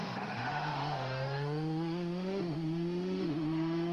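Rally car engine accelerating hard away from a hairpin. Its pitch climbs steadily, dipping briefly twice, about two and a half and three and a half seconds in.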